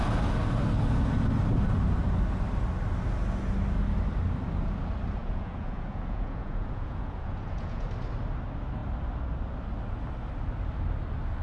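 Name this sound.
bus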